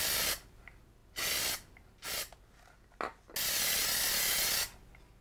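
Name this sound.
spray paint can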